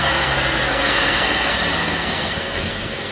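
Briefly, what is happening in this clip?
Bombardier Talent diesel railcar passing: wheel-on-rail noise over the low hum of its underfloor diesel engines.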